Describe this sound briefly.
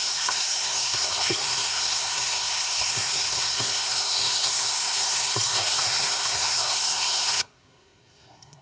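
Bathroom tap running steadily into the sink, with small splashes as water is scooped onto the face to rinse off cleansing cream.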